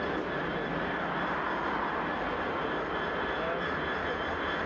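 Class 66 diesel locomotive engine working steadily under load, with a high turbocharger whine over the drone, as it draws the damaged class 175 unit away.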